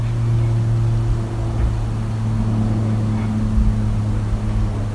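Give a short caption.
Lockheed C-130J Hercules passing over at altitude, its four turboprop engines and propellers giving a steady low drone.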